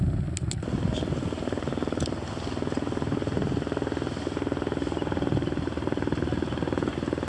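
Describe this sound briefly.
A motorboat engine running steadily, with wind on the microphone.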